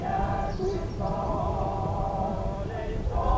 recorded from the distance not so far from the flags plopping in the wind
Utena, Lithuania, 16 June 2012, 17:15